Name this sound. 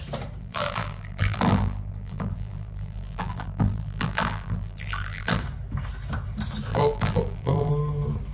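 blender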